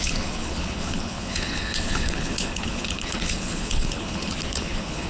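Handling noise from a phone camera being moved and set down: a scatter of light clicks and taps, with a low thump about four seconds in.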